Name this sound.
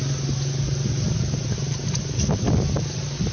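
engine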